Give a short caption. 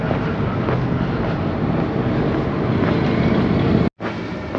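Outdoor street ambience: a steady rushing noise like distant traffic, broken by two sudden edit cuts.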